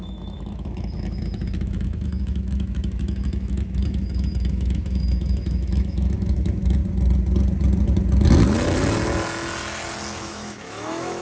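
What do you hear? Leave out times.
Drag race car engine idling and building at the starting line.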